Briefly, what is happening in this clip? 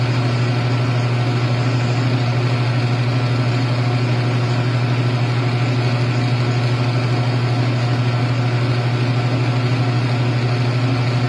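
FDM 3D printer running while it prints a part: a steady mechanical hum of its fans and motors.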